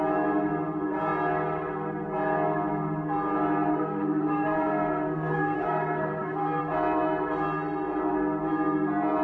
Burgstraße, Lingen (Ems), Deutschland - Sunday Morning Bells, St. Bonifatius Church
8 am, Sunday morning, recorded from across the church
Sound Devices Recorder and beyerdynamics MCE82 mic
First aporee recording from this rural region called "Emsland" :-)